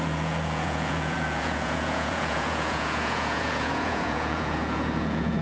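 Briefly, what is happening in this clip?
A diesel multiple unit's engines.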